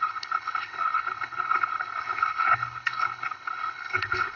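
Shallow stony river running, with splashing from feet wading through the water. A sharp knock about three seconds in is followed by a louder knock just after four seconds, the loudest sound.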